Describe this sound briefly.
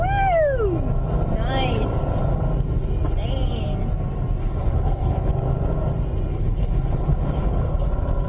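Interior noise of a Subaru Impreza 2.5TS driving on a snow-covered road: a steady, loud low drone of engine and tyres, heard from inside the cabin.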